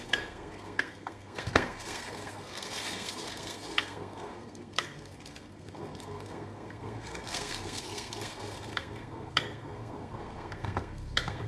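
Kitchen knife cutting a pan-fried sticky rice cake (bánh tét) on a glass plate: scattered clicks and taps of the blade against the glass, over a low steady hum.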